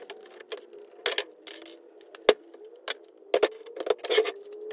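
Plastic trim and metal parts of a steering wheel being handled and pried apart: a run of sharp clicks, knocks and rattles, the sharpest knock about two and a half seconds in and a cluster of rattles near the end.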